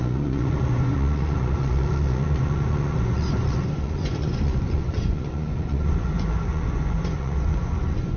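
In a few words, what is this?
truck engine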